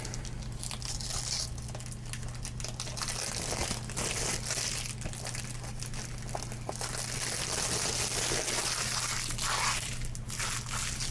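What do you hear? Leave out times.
Plastic shrink-wrap being torn off a sealed DVD/Blu-ray box set and crumpled in the hands.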